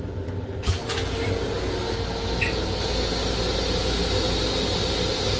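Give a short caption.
Long Island Rail Road M7 electric railcar rumbling along, heard inside its restroom, while the toilet flushes.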